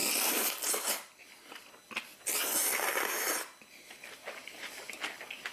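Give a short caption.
Close-up chewing and biting of grilled marinated beef short ribs (LA galbi): many short wet clicks and smacks.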